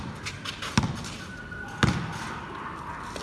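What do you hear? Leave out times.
A basketball bouncing on a concrete court.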